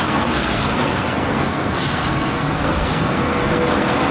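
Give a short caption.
A motor vehicle drives past on the street.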